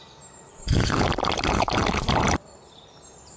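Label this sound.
handled parts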